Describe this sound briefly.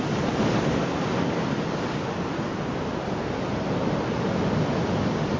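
Sea surf breaking over dark shoreline rocks and concrete tetrapods.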